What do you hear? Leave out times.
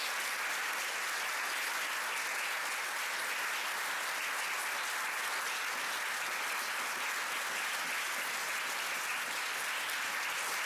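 An audience applauding, a steady, unbroken clapping that keeps the same level throughout.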